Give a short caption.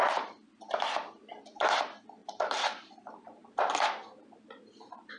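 Chef's knife dicing a russet potato on a plastic cutting board: about six crisp cuts, each a knock of the blade on the board with a short crunch through the potato.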